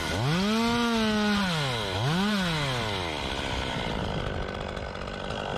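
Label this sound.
chainsaw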